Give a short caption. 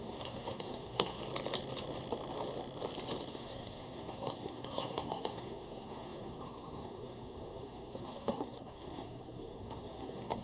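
A heavily creased sheet of origami paper crinkling and crackling as it is unfolded by hand.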